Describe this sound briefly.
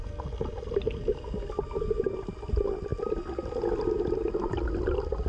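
Underwater sound picked up by a diving camera: a muffled watery rumble and wavering hum, with many sharp clicks and crackles throughout.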